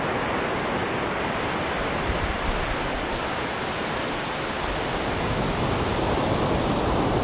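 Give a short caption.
Sea surf breaking offshore and washing up a flat sandy beach.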